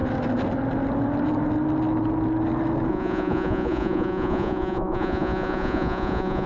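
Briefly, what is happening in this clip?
Race boat's engine running hard at speed, its pitch easing off and building back up a few times, over a steady rushing noise.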